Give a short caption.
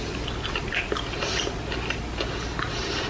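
A man biting and chewing a Japanese sticky chicken wing: soft, wet chewing with scattered small mouth clicks.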